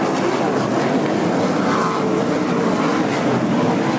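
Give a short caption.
A field of winged sprint cars' V8 engines running hard around a dirt oval: a loud, unbroken blare whose pitches rise and fall as the cars circle and pass.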